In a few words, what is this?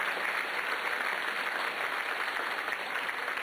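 applause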